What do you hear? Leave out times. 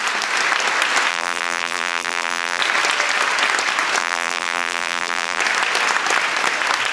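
Audience applauding: many hands clapping at a steady, even level throughout.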